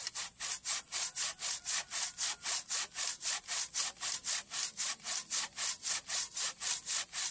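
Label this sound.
hand saw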